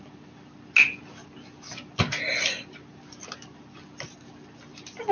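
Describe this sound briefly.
Clamps being fitted onto a glued wooden model airplane.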